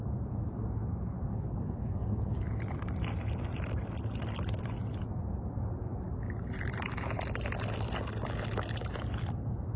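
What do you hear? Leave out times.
Tea poured from an enamel teapot into two small glass tea cups, one after the other.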